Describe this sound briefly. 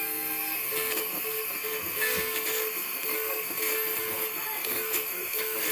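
Computer-controlled engraving machine cutting letters into a chrome pocket watch case. The spindle gives a steady high whine, and the drive motors whir in repeated short on-off pulses as the cutter traces the letters.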